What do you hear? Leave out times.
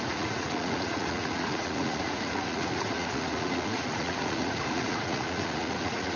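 Mountain stream rushing and splashing over boulders in small cascades, a steady, unbroken sound of fast-flowing water.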